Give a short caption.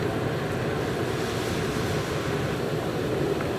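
Thin noodles deep-frying in a wok of hot oil, a steady bubbling sizzle over the low rush of a gas wok burner.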